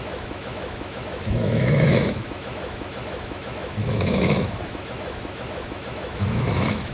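A man snoring in his sleep: three long, rasping snores about two and a half seconds apart.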